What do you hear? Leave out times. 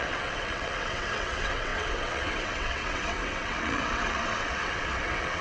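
KTM 350 EXC-F dirt bike's single-cylinder four-stroke engine running under way on a dirt trail, the revs rising and falling as the throttle is worked.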